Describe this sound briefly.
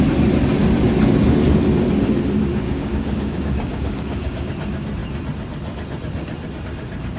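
A 38 class streamlined steam locomotive and its train of carriages passing below.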